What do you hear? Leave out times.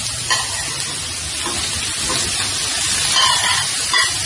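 Diced carrot, chopped onion and chili sizzling in hot olive oil in a pan, with many short clicks and scrapes of a utensil stirring against the pan.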